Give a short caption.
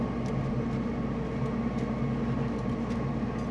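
Steady hum of food-stall machinery, with a few light clicks and scrapes as a wooden stick stirs thick batter in a steel basin.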